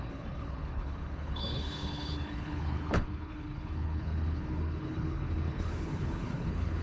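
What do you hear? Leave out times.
A car engine running steadily, a low rumble throughout.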